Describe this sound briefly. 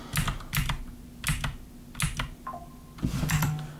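Computer keyboard keys pressed in irregular, scattered clicks while navigating and editing code.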